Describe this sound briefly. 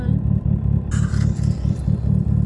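Mitsubishi Lancer Evolution VIII's turbocharged four-cylinder engine idling steadily, heard from inside the cabin, with quiet talking over it.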